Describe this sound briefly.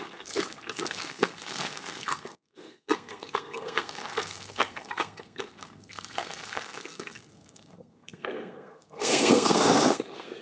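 Close-miked mouth sounds of eating black-bean instant noodles (Chapagetti) with kimchi.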